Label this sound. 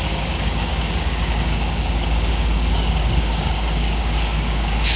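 truck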